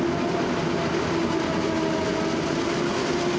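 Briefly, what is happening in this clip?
Claas Jaguar 970 forage harvester chopping maize, a loud steady machine noise with a whine in it, alongside a tractor hauling the silage trailer.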